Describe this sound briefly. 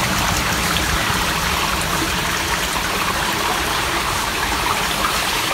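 A small creek faintly trickling and babbling over rocks, steady throughout.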